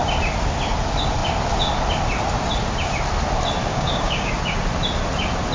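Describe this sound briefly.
Small birds chirping in short, high, repeated notes, over a low steady background rumble.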